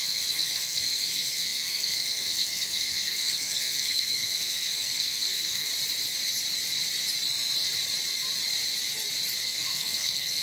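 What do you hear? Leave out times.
Chorus of insects making a steady, unbroken high-pitched buzz.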